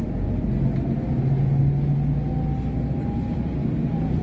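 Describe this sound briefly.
Cabin sound of a moving Scania articulated bus: a steady engine and road rumble with a thin whine that rises slowly with speed and drops back several times.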